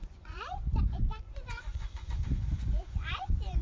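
High children's voices speaking briefly, about half a second in and again near the three-second mark, over a low rumble.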